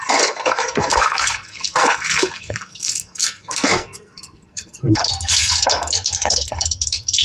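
Steel bowls and utensils clinking and scraping against each other and the floor. About five seconds in, a steady low rumble with crackling hiss starts up: a gas stove burner lit under a wok of oil.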